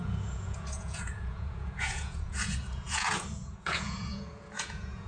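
A knife peeling cassava root: a series of about seven short scraping cuts through the peel, the loudest a little before three seconds in, over a steady low hum.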